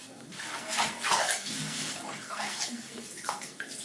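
Water splashing and sloshing in a bathtub as a dog is scrubbed and rinsed by hand, irregular and starting about half a second in.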